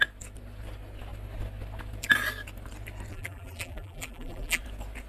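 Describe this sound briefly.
Close-up mouth sounds of chewing soft, sauce-soaked fried tofu, with a metal spoon now and then clicking and scraping against the stone mortar bowl, over a steady low hum.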